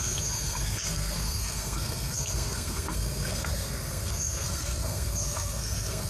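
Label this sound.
insect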